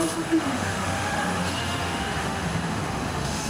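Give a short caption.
Steady street traffic noise as an open-sided tour trolley bus drives close past, with indistinct voices in the background.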